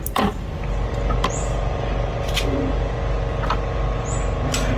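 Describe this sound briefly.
A handsaw cutting a row of kerfs into a rosewood blank with steady back-and-forth strokes.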